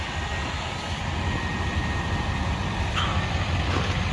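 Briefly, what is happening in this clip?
Fuel-injected engine of a 1989 Chevy Caprice Brougham LS idling steadily.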